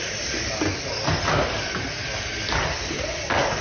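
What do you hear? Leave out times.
Electric radio-controlled ministock cars racing on a carpet oval: a steady high motor whine with several sharp knocks.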